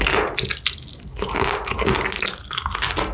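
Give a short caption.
Crispy honey-glazed fried chicken being bitten and chewed.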